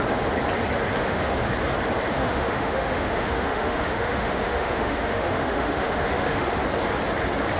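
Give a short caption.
A Boeing 747 freighter's four jet engines at low taxi power, heard as a steady, even rushing roar.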